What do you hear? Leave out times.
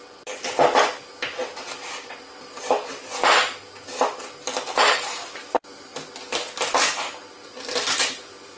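Chinese cleaver slicing celery stalks into strips on a wooden cutting board.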